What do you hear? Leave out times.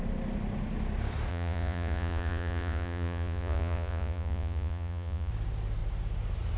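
Tractor engines running as tractors drive past one after another.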